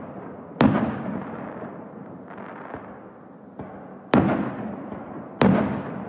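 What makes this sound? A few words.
fireworks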